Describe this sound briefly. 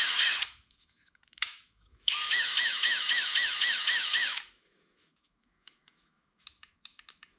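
HOTO 12V brushless cordless drill/driver run in a series of short trigger bursts, the motor spinning up with a rising whine; in the two longest bursts the whine wavers quickly up and down.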